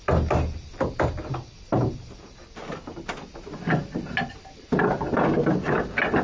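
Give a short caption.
Irregular wooden knocks and thuds as boards and timber pieces are handled and worked on a plank workbench.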